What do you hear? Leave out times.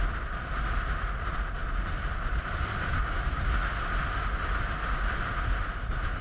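Steady wind rushing over the microphone, with a heavy low rumble and a steady hiss.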